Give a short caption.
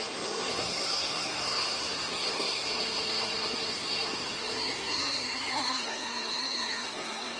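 Samsung WF8804RPA washing machine's drum spinning at 800 rpm during the rinse's interim spin, with a steady motor whine.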